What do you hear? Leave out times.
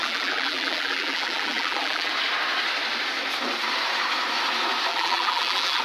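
A water jet from a hose spraying against the coils of a window-type air conditioner.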